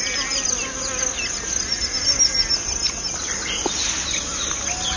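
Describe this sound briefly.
Steady high-pitched drone of insects.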